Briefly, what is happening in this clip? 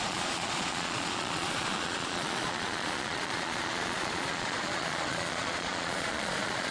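Whitewater rapids rushing steadily over rock.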